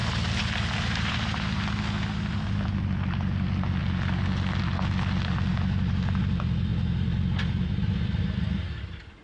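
Chevrolet Silverado pickup's engine running with a deep, steady rumble, small crackles of tyres on gravel over it, then the engine shuts off about eight and a half seconds in.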